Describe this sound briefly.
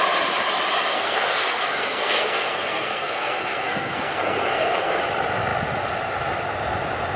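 Airbus A319 jet airliner on low final approach, gear down, passing close by.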